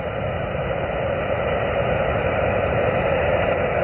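Xiegu G90 HF transceiver's speaker giving steady band hiss on 12 metres, with the receiver open between transmissions and no station audible. The hiss is narrowed by the SSB filter to a thin voice-band rush.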